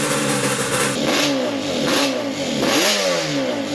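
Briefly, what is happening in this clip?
Yamaha Banshee's twin-cylinder two-stroke engine, built up as a 472 cc Supercub stroker, running on its first start.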